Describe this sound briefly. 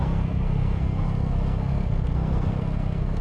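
Yamaha Tracer 9 GT's 890 cc three-cylinder engine running steadily at low revs as the bike is eased into a parking bay.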